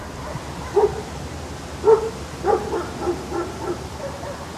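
A small dog giving a series of short barks: three louder ones about a second apart, then three softer ones in quicker succession.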